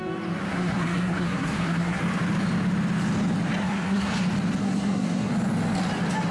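City street traffic, with a vehicle engine running steadily close by and a few faint clicks and knocks.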